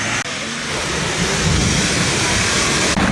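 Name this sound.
off-road vehicle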